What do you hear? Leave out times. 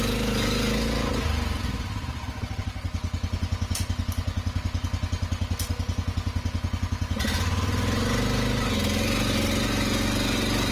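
Walk-behind two-wheel tractor's engine running as it drives a rotary tiller and ridging plough through the soil to form a raised bed.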